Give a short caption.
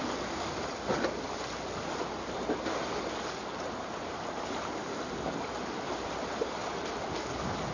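Steady wind noise on the microphone mixed with the wash of small waves, with a few brief louder peaks.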